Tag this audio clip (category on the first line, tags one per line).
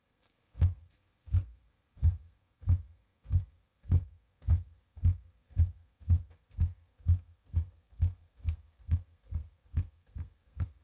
Sound effects > Objects / House appliances
rocking
periodic
field-recording